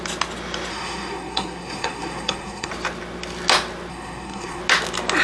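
Scattered small clicks and ticks of the cracked glass back of an iPhone 4 crackling under fingertip pressure as the cracks are pushed wider. The sharpest click comes nearly three and a half seconds in and another about four and a half seconds in.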